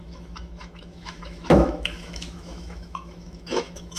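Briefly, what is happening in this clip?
Close-up chewing and biting of crispy fried chicken wontons (pangsit goreng).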